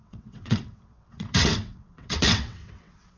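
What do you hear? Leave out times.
Fork tines tapping and knocking against the metal of small tart tins as the pastry bases are pricked to stop them bubbling up in blind baking. About eight irregular sharp taps.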